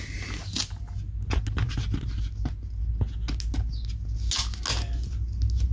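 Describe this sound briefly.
Fingertips and nails picking and scratching at the edge of a peel-open booklet label on a plastic herbicide bottle: scattered small scratches and clicks of paper and plastic.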